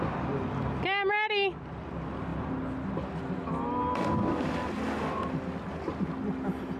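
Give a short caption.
A steady rush of river water under the bridge.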